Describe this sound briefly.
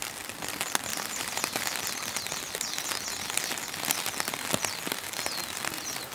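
Steady rainfall: a soft even hiss with many separate drops ticking irregularly close to the microphone.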